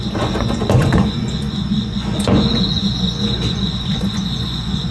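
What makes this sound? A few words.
turtle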